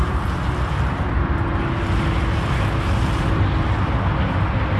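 Steady outdoor background noise: a low, uneven rumble under an even hiss, with no distinct events.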